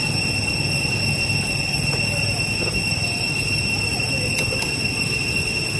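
A steady high-pitched drone over a low background rumble, with a few faint short calls and a single soft click near the end.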